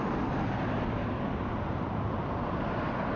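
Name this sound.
truck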